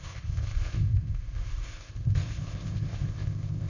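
Diesel engine of a loaded semi truck running, a low drone under road and wind noise; the drone grows louder and steadier about two seconds in.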